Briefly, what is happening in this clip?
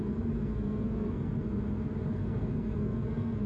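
Steady cabin noise inside an Airbus A220 in flight: the drone of its Pratt & Whitney PW1500G geared turbofan engines and rushing air, with a low hum and a faint steady whine, unchanging throughout.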